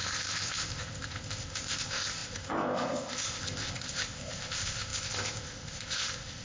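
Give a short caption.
A 6x6 speedcube turned fast during a solve: its plastic layers click and rattle in quick, uneven runs.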